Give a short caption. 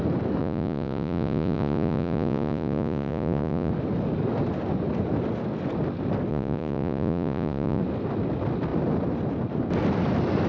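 Heavy wind buffeting the microphone of a moving vehicle, with engine and road noise underneath.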